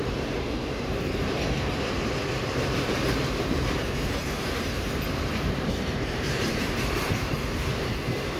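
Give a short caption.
Autorack freight cars rolling past at speed: a steady rumble of steel wheels on the rails.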